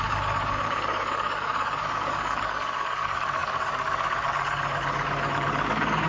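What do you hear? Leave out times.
P-pumped 24-valve Cummins inline-six diesel running at idle in a Clark Michigan 75 wheel loader, with a steady high whine over the engine note. The low engine note shifts a few times.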